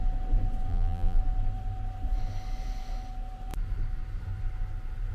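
Sunrise Seto 285-series sleeper train running at speed, a steady low rumble of the carriage on the track heard inside a closed compartment, with a faint steady high tone over it. A single sharp click about three and a half seconds in.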